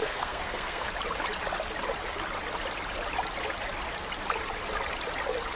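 A steady, faint hiss with many small scattered ticks through it.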